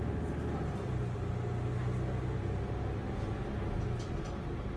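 Mercedes-Benz Citaro city bus moving along, heard inside the passenger cabin: a steady low engine drone mixed with road noise, with a few faint rattles about four seconds in.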